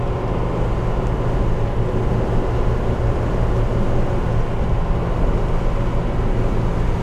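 A motor yacht's engines running steadily under way, a constant low drone with a faint higher hum, mixed with the rush of water and wake along the hull, heard from inside the galley with the door open.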